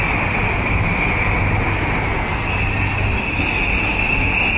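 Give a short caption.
JR Yamanote Line commuter train running past on the tracks: a steady rumble of wheels on rail, with a steady high-pitched whine over it.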